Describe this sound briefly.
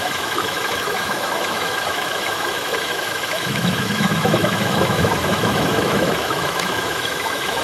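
Underwater scuba breathing.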